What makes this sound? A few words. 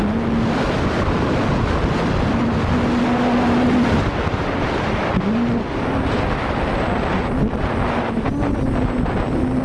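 drone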